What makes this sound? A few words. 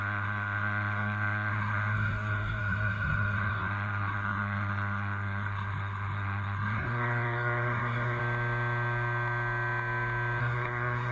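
model airplane motor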